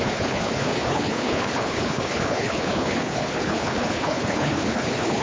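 Lake floodwater pouring steadily over a low weir and rushing through the shallows below it, a continuous rushing sound.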